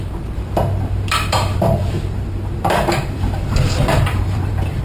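Irregular light metallic clicks and taps as a hand tool works inside the open crankcase of a Honda-clone small engine, prying at the governor to free it, over a low steady hum.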